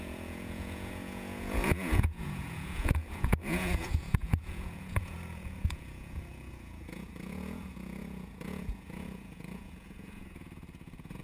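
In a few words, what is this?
dirt bike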